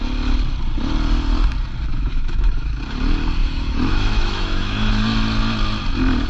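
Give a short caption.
Off-road rally motorcycle engine running hard, its pitch rising and falling with the throttle and gear changes.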